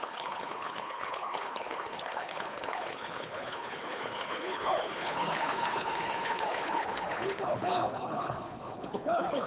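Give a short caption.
Voices calling and shouting across a football pitch in a large indoor hall: players and touchline voices during open play, with no clear words.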